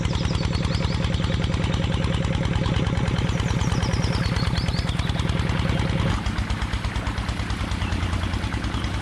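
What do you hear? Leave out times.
A small motor driving a miniature model water pump, running steadily with a fast, even chugging pulse like a small engine idling.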